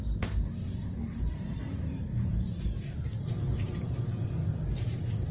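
A steady, high-pitched insect trill over a low rumble on the microphone, with a sharp click just under half a second in and a few fainter clicks later.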